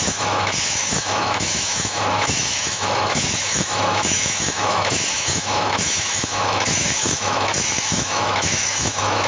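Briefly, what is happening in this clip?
Automatic bandsaw-blade sharpening machine grinding the teeth of a sawmill bandsaw blade: the abrasive wheel hisses against the steel in an even, repeating cycle as the feed pawl steps the blade along tooth by tooth, over the steady hum of its electric motor.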